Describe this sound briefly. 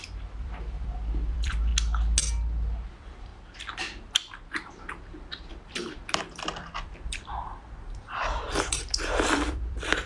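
Thin noodles slurped from a bowl of noodle soup, with wet chewing and mouth clicks in between.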